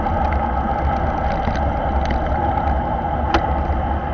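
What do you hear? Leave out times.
Wind rushing over the microphone of a bike-mounted action camera at racing speed, about 40 km/h, with a steady low rumble and a few sharp clicks.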